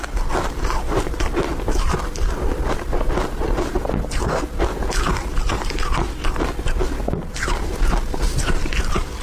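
Chewing a mouthful of crumbly purple frozen ice: dense, irregular crunches and crackles, several a second.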